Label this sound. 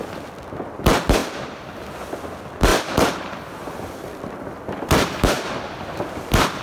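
fireworks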